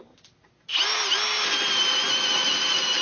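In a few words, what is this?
cordless drill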